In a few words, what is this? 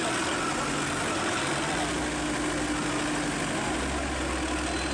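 car engine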